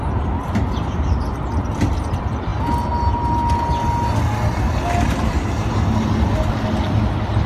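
Children's ride-on mini train approaching along its track, its motor a low steady hum that grows louder through the second half, over a steady hiss of outdoor vehicle noise.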